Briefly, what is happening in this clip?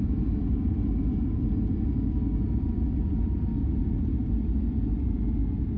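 Loud low rumble inside the cabin of a Boeing 757-300 rolling out on the runway just after touchdown. A faint jet-engine whine falls slowly in pitch as the engines spool down, and the roar eases gradually as the aircraft slows.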